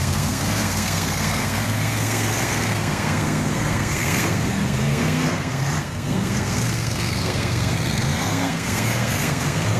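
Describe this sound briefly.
Monster truck engine running loud and revving repeatedly, its pitch climbing and falling several times.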